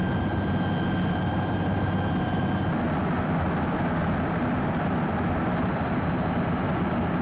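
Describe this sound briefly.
Helicopter in flight heard from inside the cabin: a loud, steady engine and rotor drone with a faint high whine.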